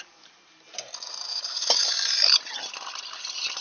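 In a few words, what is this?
steam wand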